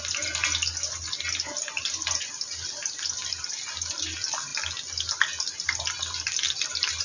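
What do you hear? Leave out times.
Sliced onions sizzling and crackling in hot oil in a steel karahi, freshly added and frying.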